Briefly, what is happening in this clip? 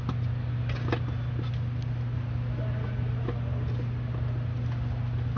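A steady low machine hum runs throughout. Over it come scattered light metallic clicks and taps from pliers and hand tools working a drilled-out seat-mount bolt in a car's rusty floor pan.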